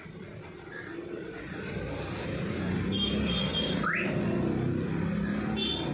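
A motor vehicle engine running, growing louder over the first couple of seconds and then holding steady. There is a short rising squeak about four seconds in.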